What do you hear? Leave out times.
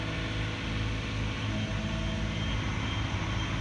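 Construction-site machinery engine running steadily in a low rumble.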